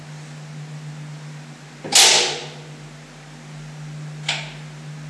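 A sharp metal clank about two seconds in, ringing briefly inside the steel tank, and a lighter knock near the end: a tool striking steel while the vac truck's rear auger bearing is tightened. A steady low hum runs underneath.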